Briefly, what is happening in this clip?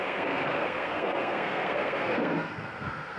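Steam tank locomotive hissing steadily.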